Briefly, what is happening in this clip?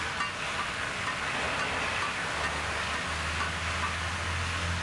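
Meat, onion and capsicum sizzling on a hot flat griddle while a metal spatula scrapes and clicks rapidly against the griddle, stir-frying them.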